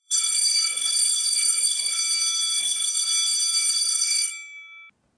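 Electric bell ringing loudly for about four seconds, several steady ringing tones over a rattling clangour; the clangour stops and the tones ring on for a moment before cutting off.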